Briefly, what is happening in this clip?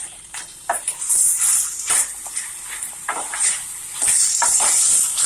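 Chicken pieces frying in hot oil in a steel kadai while being stirred, a steady high sizzle with irregular scrapes and clinks of the spoon against the pan.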